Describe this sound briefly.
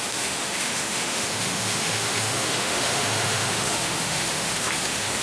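Steady rain falling on bare soil.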